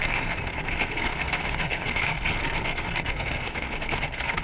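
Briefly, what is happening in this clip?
Steady rush of wind and road noise from a Honda Gold Wing motorcycle towing a trailer at road speed, picked up by a camera mounted on the trailer, with no change in pace or distinct events.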